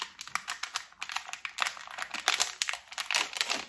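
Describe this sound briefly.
Plastic wrapping being peeled and torn open by hand: a continuous run of crinkling and crackling with a few brief pauses.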